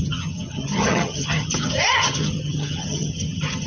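Dogs vocalizing in rough play, with short whines and yips and one loud rising-then-falling whine about two seconds in, over a steady low rumble.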